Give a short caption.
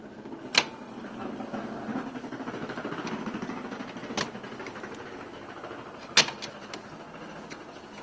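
Hands working the plastic trim and head unit of a Skoda Superb's dashboard radio: rubbing and handling noise with four sharp plastic clicks.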